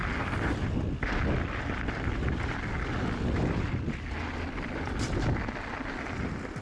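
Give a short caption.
Mountain bike riding fast down a forest trail: wind buffeting the camera microphone over a steady rumble of tyres on dirt, with a few sharp knocks and rattles as the bike hits bumps.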